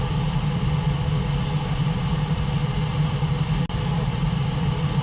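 Steady low roar of rushing water pouring over a low river waterfall and through the rapids below it, with a momentary drop-out about three and a half seconds in.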